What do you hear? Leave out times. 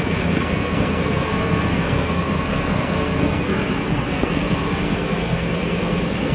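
Ford F-150's 5.4 Triton V8 idling steadily with an even low rumble.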